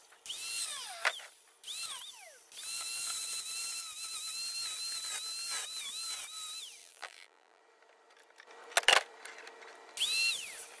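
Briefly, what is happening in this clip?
A small angle grinder with a cutting disc running in repeated bursts, its whine sagging in pitch and recovering as the disc bites into the work and eases off. A few sharp clicks come before the first burst.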